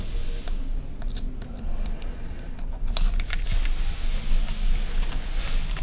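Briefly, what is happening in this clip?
Small clicks, taps and light scraping of a thin metal blade worked against the face and combustion chambers of a bare cylinder head.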